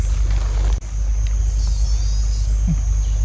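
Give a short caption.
Outdoor ambience: a steady high-pitched insect drone over a low rumble.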